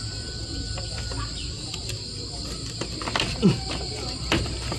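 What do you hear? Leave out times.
A steady high-pitched chorus of insects, typical of crickets, with scattered light knocks and taps at irregular intervals.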